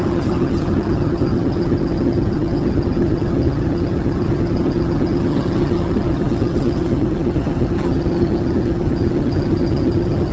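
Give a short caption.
Optare Solo M920 single-deck bus's diesel engine idling steadily while the bus stands still, heard from inside the saloon as an even, low hum.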